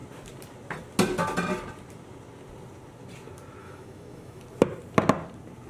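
A cooking pot knocking and clattering as it is handled: a click and a short clatter about half a second in, then two or three sharp knocks near the end.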